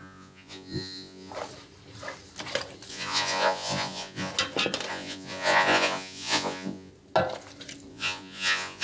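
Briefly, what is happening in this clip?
Hands rubbing marinade into raw goat meat in an enamel roasting pan: irregular wet squelching and slapping of the meat, with a few sharper knocks against the pan.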